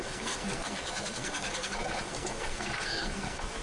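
Hand ratchet with a No. 2 Phillips bit driving a wood screw, its pawl clicking in a rapid, even run of about ten clicks a second for roughly two seconds, then a few scattered clicks.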